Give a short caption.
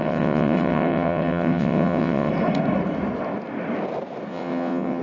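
Jet engines of an Avro Vulcan bomber and the Red Arrows' Hawk jets flying past together in formation.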